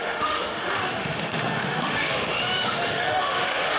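Game sound in a basketball gym: indistinct voices of players and spectators throughout, with a basketball bouncing on the hardwood court and a sharp knock about a second in.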